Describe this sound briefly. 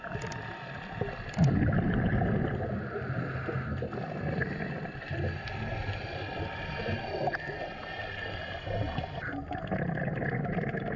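Scuba diver breathing underwater through a regulator.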